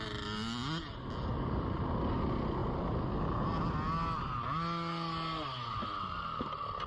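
Dirt bike engines running and revving, the pitch rising and falling. A quick rise comes about a second in, and a rev is held for about a second near the middle, with rushing noise underneath.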